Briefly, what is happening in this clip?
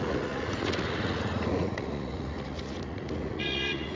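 Road traffic rumbling past.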